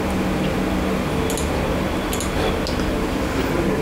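A few faint, sharp clicks at a computer, about five scattered through the middle, two of them in quick succession, over a faint steady low hum.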